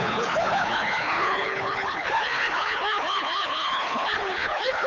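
A TV studio audience and guests laughing hard, many voices at once.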